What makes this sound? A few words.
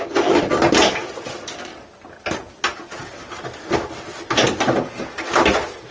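plastic parts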